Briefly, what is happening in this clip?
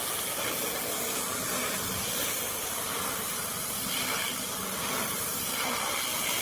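High-pressure washer lance blasting a jet of water onto wet paving tiles, a loud, steady hiss of water striking the surface.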